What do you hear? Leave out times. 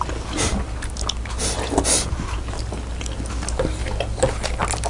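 Close-up eating sounds: chewing.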